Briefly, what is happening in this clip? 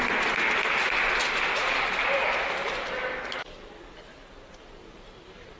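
Two table tennis rallies.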